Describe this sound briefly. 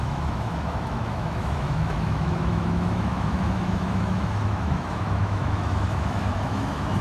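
Road traffic noise: a motor vehicle's low engine rumble.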